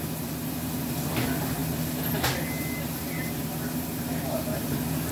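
True cooler's refrigeration unit running, a steady hum of compressor and fan, while the system draws in the last of its R-290 charge. Two light clicks come in the first half.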